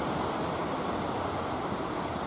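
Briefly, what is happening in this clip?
Surf breaking and washing in, a steady rush of sea noise.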